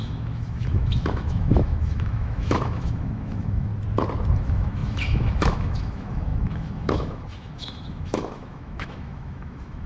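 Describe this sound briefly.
Tennis rally on a hard court.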